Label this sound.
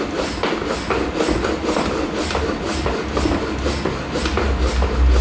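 bicycle pump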